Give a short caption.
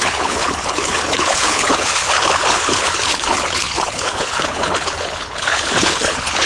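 Water splashing and sloshing in irregular little bursts.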